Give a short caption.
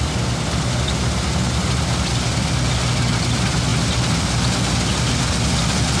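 New Holland combine harvester running close by, loud and steady, its engine and threshing machinery working as it cuts and threshes wheat.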